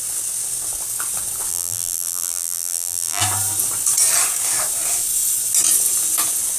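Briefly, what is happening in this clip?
Mustard gravy bubbling and sizzling in a wok, a steady hiss, while pabda fish are laid in and a spatula scrapes and clinks against the pan.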